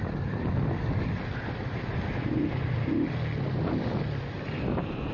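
Wind buffeting a motorcycle helmet camera's microphone at riding speed, over the motorcycle's engine running. A gloved hand rubs across the camera as snow is wiped off the lens at the start.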